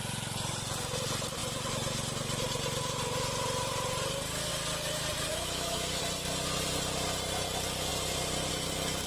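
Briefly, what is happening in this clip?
Yavuz 300 two-wheel tractor (power tiller) engine running steadily while it pulls a trailer loaded with heavy firewood logs.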